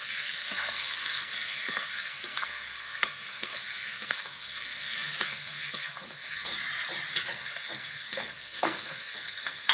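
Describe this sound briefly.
Chicken pieces sizzling in hot mustard oil with onion, spices and cashew-almond paste in a metal pan, while a spatula stirs and scrapes through them with scattered clicks against the pan.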